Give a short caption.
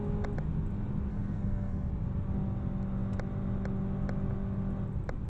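Honda Civic Type R FN2's 2.0-litre K20 i-VTEC four-cylinder engine heard from inside the cabin at track speed, its note slowly rising as it pulls.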